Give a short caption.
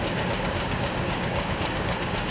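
Diesel trains running at a station platform, heard in three cuts. First a BR Class 50 diesel locomotive with its coaches.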